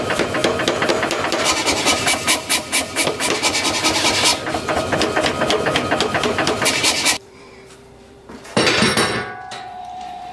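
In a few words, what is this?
power hammer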